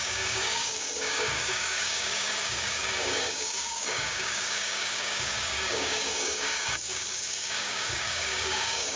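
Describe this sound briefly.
CNC lathe cutting threads into a spinning steel part with a custom form tool: a steady machining hiss.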